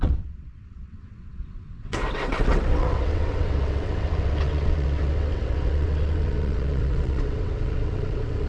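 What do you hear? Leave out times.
Two sharp knocks.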